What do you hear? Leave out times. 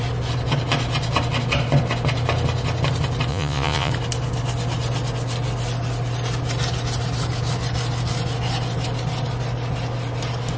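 Handheld blade scraper rasping across a glass-ceramic cooktop in repeated strokes, scraping off caked-on food.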